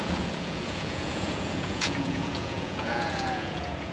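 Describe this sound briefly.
Volvo truck cab on the move in the rain: steady engine drone under road and rain noise.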